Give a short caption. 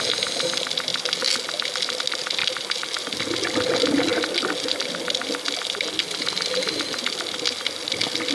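Scuba diver's underwater soundscape.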